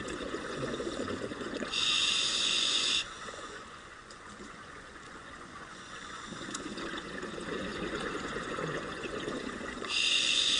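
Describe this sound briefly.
A diver's scuba regulator breathing underwater.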